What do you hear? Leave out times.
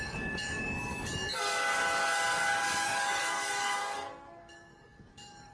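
A diesel freight train passing close.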